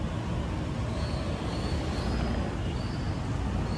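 Steady city road traffic: a continuous low rumble of car and motorcycle engines and tyres on a multi-lane boulevard.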